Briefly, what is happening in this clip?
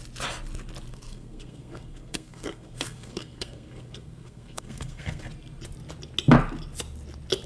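A person eating fried samosas: irregular crunching bites into the crisp pastry and chewing.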